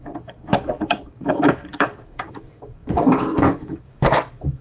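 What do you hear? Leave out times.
Hands fitting a screw and washer through a plastic proton pack shell into a clip nut on the motherboard bracket, with the parts knocked and shifted while handling: irregular clicks and knocks.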